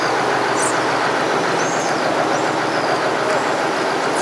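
Boat engine running steadily, a continuous even rumble.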